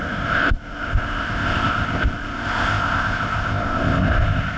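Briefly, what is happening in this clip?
Dirt bike engine revving up and down through the gears as it is ridden over a bumpy dirt track, with wind rumble on the helmet-mounted microphone and clatter over the bumps.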